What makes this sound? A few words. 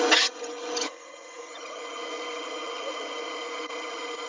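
motor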